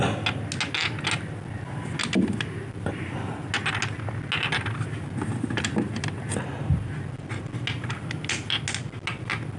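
Small glass nail polish bottles clicking and clinking as they are picked up and set down among each other: quiet, irregular sharp clicks.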